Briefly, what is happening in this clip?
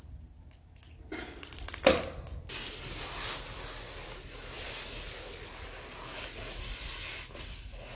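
Roof work on plywood sheathing: a stretch of steady rushing noise.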